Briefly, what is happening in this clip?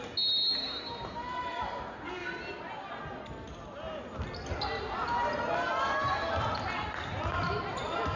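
Sounds of a basketball game in a large echoing gym.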